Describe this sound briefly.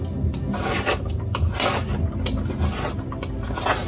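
Metal palette knife scraping and dabbing paint on a palette: irregular scrapes and small taps.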